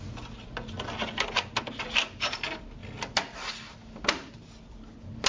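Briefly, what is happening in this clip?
Aluminium gutter and fascia profiles being handled and clipped into place: a run of irregular clicks, knocks and scrapes.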